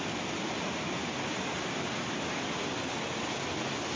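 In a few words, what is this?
waterfall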